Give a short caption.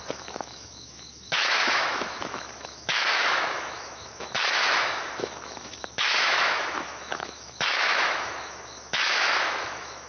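Uberti replica Remington cartridge conversion revolver firing black powder .44-40 cartridges: about a dozen shots, each with a rolling echo.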